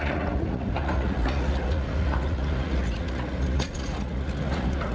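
Diesel engines of M3 amphibious bridging vehicles running steadily on the water, with scattered metallic clanks from the coupled units as they are assembled into a ferry.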